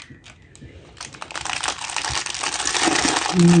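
Thin clear plastic bag crinkling as it is handled and opened. The crinkling starts about a second in and grows louder.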